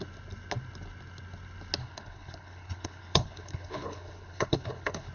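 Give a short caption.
Small hard plastic clicks and taps as the Xperia Z1's frame is pressed together by hand.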